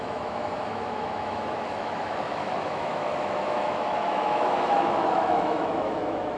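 A Saab JAS 39 Gripen C's single Volvo RM12 turbofan as the fighter touches down and rolls out on the runway: steady jet noise with a whine in it, growing louder toward a peak about five seconds in and starting to fade near the end.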